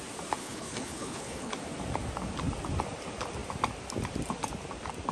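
Hooves of a ridden horse clip-clopping along a path, a few uneven beats a second.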